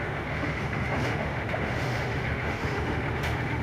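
Nissan Patrol 4WD's engine running steadily at low revs as the vehicle crawls slowly over a steep dirt track.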